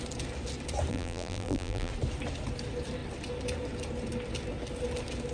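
A flock of domestic pigeons pecking at scattered seed on a hard floor: a steady patter of many small, quick clicks, with two sharper knocks about two seconds in.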